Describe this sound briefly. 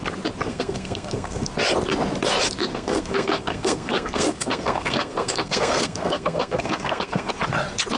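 Close-miked slurping and chewing of enoki mushrooms in chilli oil: a dense, continuous run of wet smacks and clicks.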